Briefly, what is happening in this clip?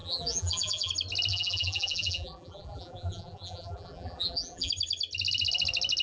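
Domestic canary singing: long, fast trills of quick repeated high sweeps, broken by short pauses and changes of phrase.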